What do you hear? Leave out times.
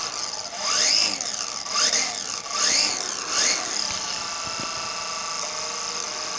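Electric motor and spinning rotors of an E-sky HoneyBee CP2 RC helicopter, a steady whine.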